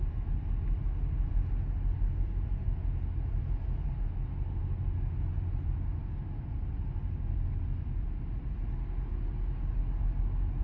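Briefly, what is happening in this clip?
Steady low rumble of wind buffeting the microphone, with a faint engine hum from the passing container ship and its tug underneath.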